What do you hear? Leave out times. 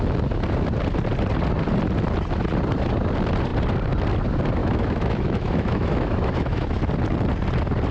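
Loud, steady wind rushing over the microphone at highway speed, over the low running noise of a Can-Am Ryker Rally three-wheeled motorcycle.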